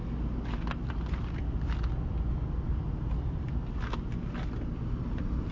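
Steady low drone of running outdoor air-conditioning condensing units, with several footsteps crunching on gravel and concrete, clustered early on and again past the middle.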